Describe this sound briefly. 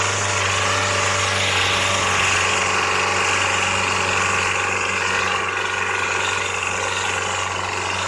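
ARO 4x4 off-roader engine held at high, steady revs while the vehicle pushes through deep snow.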